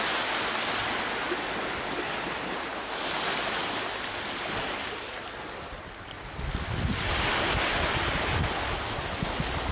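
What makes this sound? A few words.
ocean waves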